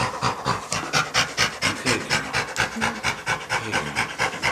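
Black Labrador retriever panting rapidly, about six quick breaths a second, without a break.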